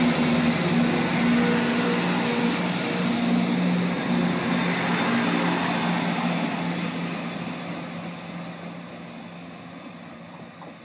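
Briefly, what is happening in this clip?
Class 170 Turbostar diesel multiple unit pulling away.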